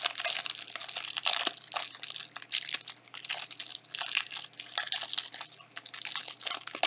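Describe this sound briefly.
Plastic wrapper of a Panini Chronicles soccer card pack being torn open and crinkled by hand.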